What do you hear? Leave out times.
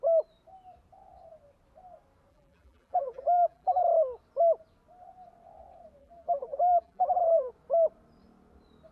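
Female spotted dove cooing.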